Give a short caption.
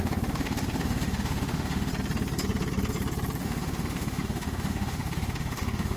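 McCormick International AW6 tractor's four-cylinder kerosene-burning engine idling steadily.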